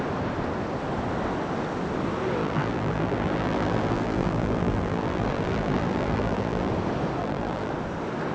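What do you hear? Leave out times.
Shallow surf water lapping and sloshing close to the microphone.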